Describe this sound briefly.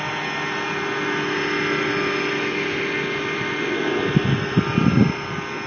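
Electric 500-size RC helicopter on a 6S 22.2 V LiPo spooling up.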